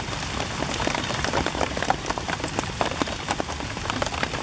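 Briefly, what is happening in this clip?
Steady rain falling: a dense, even hiss with many scattered sharp ticks of drops.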